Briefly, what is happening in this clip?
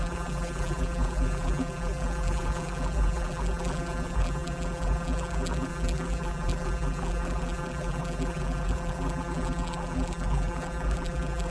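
Loud steady rush of compressed air blasting mud and water up out of a borewell during air-flush cleaning, over the low steady drone of the bore compressor running.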